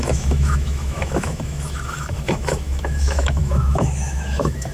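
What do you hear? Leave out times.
Hard plastic console trim clicking and knocking as it is handled and fitted around the gear lever with its new USB charger socket: a scatter of short clicks and taps over a steady low hum.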